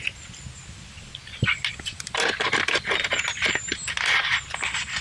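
Paper banknotes and a soft clear plastic envelope rustling and crinkling as cash is handled and slipped into the envelope, with many small clicks and taps. Almost quiet for the first second and a half.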